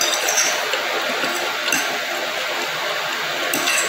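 Fork and knife tapping lightly against a glass plate while eating: a few short, faint clicks, one near the start, a sharper one about two seconds in, and two near the end.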